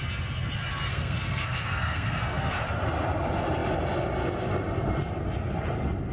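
Twin turbofan engines of an Airbus A320-family airliner at takeoff thrust as it lifts off and climbs away: a loud, steady deep rumble with a high whine above it.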